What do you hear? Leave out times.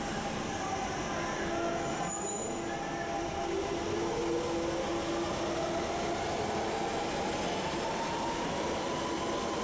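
London Underground 1992 Tube Stock train pulling out of a tube platform.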